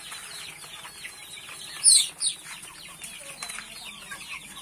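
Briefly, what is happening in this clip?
A flock of Ayam Cemani chickens and young chicks clucking and calling softly while they forage, over many small taps of beaks pecking at feed.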